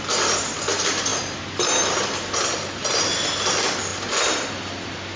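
Compressed air being connected to a rotary pouch packing machine's pneumatic system: about eight short hissing bursts of air with light metallic clinks, irregularly spaced, stopping about four and a half seconds in, over a faint steady hum.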